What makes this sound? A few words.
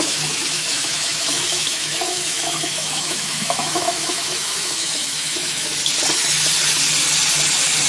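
running water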